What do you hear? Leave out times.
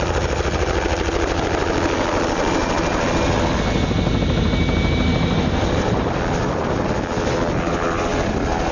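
A large vehicle arriving with its engine running loudly and steadily.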